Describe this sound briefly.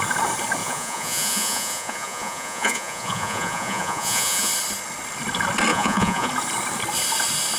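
Scuba breathing heard underwater.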